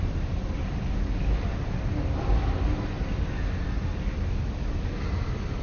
Aarau, Kirchplatz, Organ, Schweiz - Rehearsal with Organ
Inside of the church of Aarau there is a rehearsal with the organ.